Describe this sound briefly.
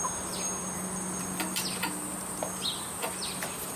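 Steady high-pitched drone of insects, with scattered short chirps and clicks over it.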